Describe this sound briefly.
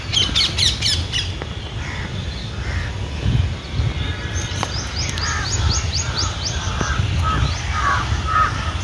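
Birds calling in a park: crows cawing, with several bursts of rapid high chirping trills from smaller birds, over a steady low rumble.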